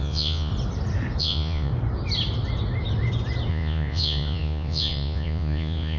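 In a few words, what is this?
birds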